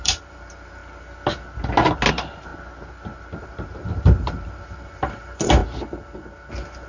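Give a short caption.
Workbench handling noise: several sharp clicks and knocks with quiet gaps between them, as small parts and tools are picked up and set down.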